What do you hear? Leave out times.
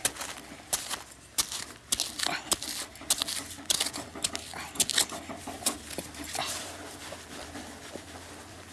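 Small metal hand trowel scraping and digging into loose, crumbly soil.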